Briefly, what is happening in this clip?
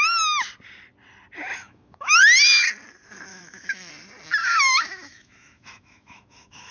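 A baby's high-pitched vocal sounds.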